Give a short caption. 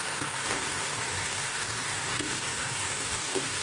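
Chopped brinjal and tomatoes sizzling steadily in oil in a pot while a steel spoon stirs them.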